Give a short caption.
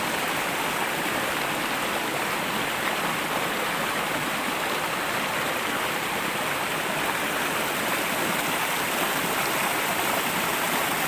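Forest stream rushing over rocks: a steady, even hiss of running water.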